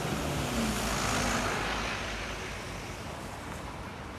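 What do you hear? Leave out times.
Street traffic with a double-decker bus pulling past close by.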